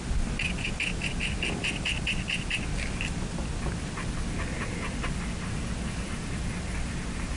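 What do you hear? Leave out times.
Small paintbrush dabbing and stroking acrylic paint on a hardboard panel.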